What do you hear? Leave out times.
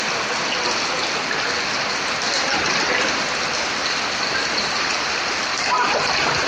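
Heavy rain falling on a flooded street with runoff water rushing along the road, a faint steady hiss with scattered splashes.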